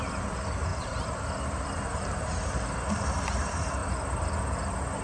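Insects chirping in an even repeating pulse, about three a second, with a few short bird chirps, over a steady low rumble.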